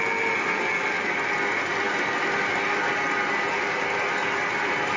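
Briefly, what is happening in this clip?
Stand mixer running with its dough hook kneading soft bread dough in a stainless steel bowl.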